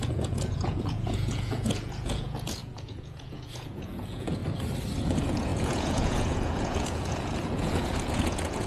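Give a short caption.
Small wheels of a rolling suitcase rattling and rumbling over paving stones as it is pulled along, with street traffic behind.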